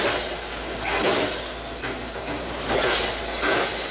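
A Hitachi hydraulic excavator pushes over an oil palm, with four loud bursts of tearing and crashing as the trunk and roots break out of the soil and the fronds come down. The excavator's engine hums steadily underneath.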